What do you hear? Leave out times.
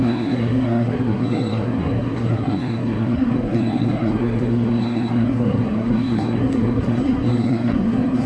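High-rise passenger elevator car travelling upward, heard from inside the cab: a steady hum and rumble of the ride.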